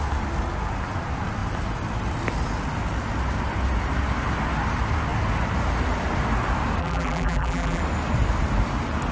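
Steady outdoor background noise with a constant low rumble, of the kind made by road traffic.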